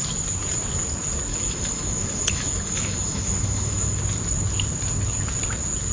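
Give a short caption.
Summer outdoor ambience: a steady high-pitched insect drone over a low rumble.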